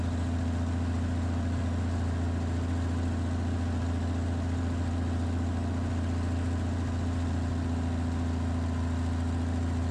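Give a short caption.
1955 Chevrolet 6100 truck's straight-six engine idling steadily on its rebuilt carburetor, with the idle a little high.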